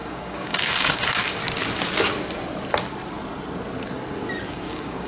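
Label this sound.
rustling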